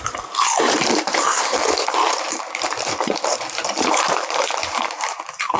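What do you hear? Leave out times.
A 3D Doritos Three Cheese chip, a puffed corn snack, bitten and chewed.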